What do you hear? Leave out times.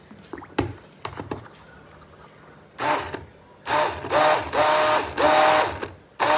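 Stick blender pulsed in cold-process soap batter.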